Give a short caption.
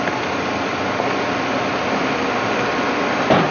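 Steady noise of a moving vehicle heard from on board.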